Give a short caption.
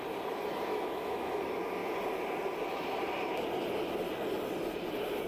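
Gas forge burner running with a steady rushing noise while a steel bar heats inside.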